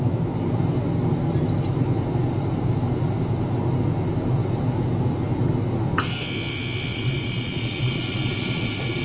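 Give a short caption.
A small liquid-circulation pump runs with a steady low rumble as water and bubbles churn through the tank.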